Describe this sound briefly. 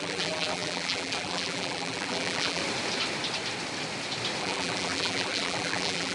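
Heavy rain mixed with hail: a dense steady hiss peppered with sharp ticks of hailstones striking car bodywork and the road.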